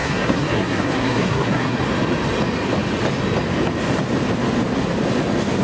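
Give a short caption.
Freight train cars rolling past at about 19 mph: a steady rumble and clatter of steel wheels on the rails.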